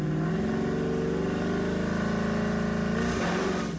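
Twin-turbocharged Coyote 5.0 V8 of a 2019 Mustang GT pulling in second gear, its revs rising steadily for about three seconds. Near the end the note breaks up and falls away as the rear tyres break loose at about 3,100–3,200 rpm.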